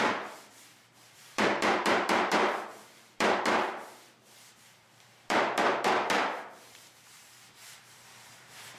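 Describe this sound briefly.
A mallet tapping out a dent in a Citroën DS trunk lid.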